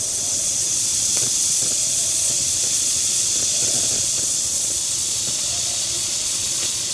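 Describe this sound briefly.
Effervescent tablet dissolving in a glass of water close to the microphone: a steady fizzing hiss with small pops of bursting bubbles.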